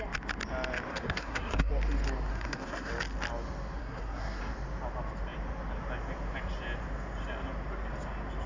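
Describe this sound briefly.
Handling noise on a camera microphone.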